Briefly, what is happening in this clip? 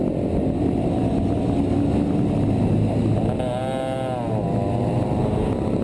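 Motorcycles running under way in a group ride, with engine and road noise heard from a bike-mounted camera.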